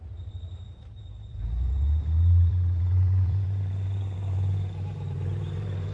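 Leopard 1 A2 tank's ten-cylinder MTU multi-fuel diesel engine rumbling as the tank drives by, growing much louder about two seconds in as it comes close and turns past.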